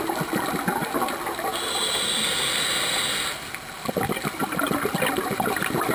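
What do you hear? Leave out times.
Scuba diver's regulator breathing underwater.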